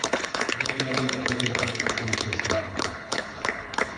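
Tennis ball bounced repeatedly on a hard court by a player about to serve, settling into an even rhythm of about three bounces a second from about halfway. Faint voices early on.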